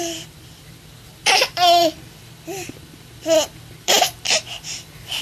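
Baby laughing in a string of short, high giggles and squeals, about seven in all, the longest about two seconds in with a wavering pitch.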